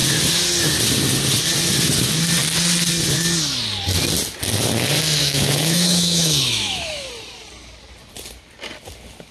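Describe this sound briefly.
Milwaukee M18 Fuel cordless string trimmer's electric motor whining as the spinning line cuts through weeds. Its speed rises and falls over and over.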